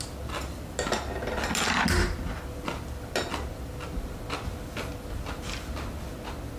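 Eating sounds: a crunchy mouthful of green pepper, loudest in a dense crunch about one and a half seconds in, with scattered small clicks of wooden chopsticks on a ceramic bowl, one sharper click about three seconds in as the chopsticks are set down.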